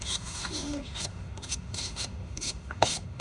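Gritty scraping of wet cement in a hand-worked flower-pot mold, in short repeated rasping strokes, with one sharp knock about two and a half seconds in.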